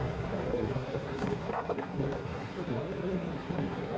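Steady engine drone and road noise from on board a motorcycle-based three-wheeler as it rides along the street.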